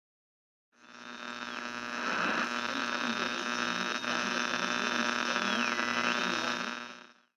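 A buzzing electrical hum with static that fades in about half a second in and stops shortly before the end, with a thin high whine that drops in pitch and comes back up near the end.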